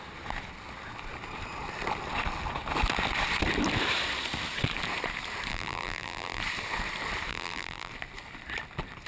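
Muddy water splashing and sloshing around a chest-mounted camera as the runner plunges into a mud pit and wades through it. It is loudest from about three seconds in, with several sharp knocks, and eases off near the end.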